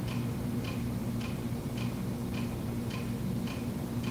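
Regular ticking, just under two ticks a second, over a steady low hum.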